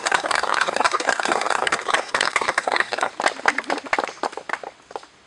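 A small crowd applauding, many hands clapping quickly and unevenly; the clapping dies away about four and a half seconds in.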